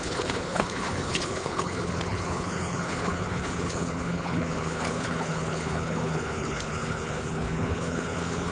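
A tractor engine running steadily, a low even drone, with a few faint wet clicks and splashes from hands working in shallow muddy water.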